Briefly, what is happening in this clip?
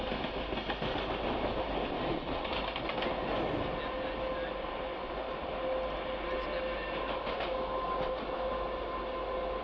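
Mumbai suburban local electric train running at speed, heard from its open doorway, with a freight train of covered wagons passing close on the next track: a loud, steady rush of wheels on rails.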